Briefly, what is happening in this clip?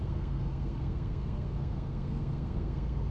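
Helicopter running steadily: a constant low engine-and-rotor hum under a broad rushing noise.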